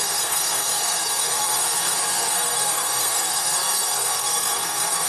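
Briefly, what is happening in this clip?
AC TIG welding arc on aluminum buzzing steadily, its tone shifting a few times.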